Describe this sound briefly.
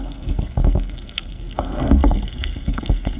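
Underwater sound picked up by a camera mounted on a speargun.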